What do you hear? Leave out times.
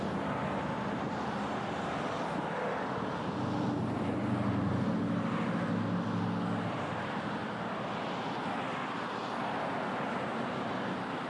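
Commercial jet airliner landing.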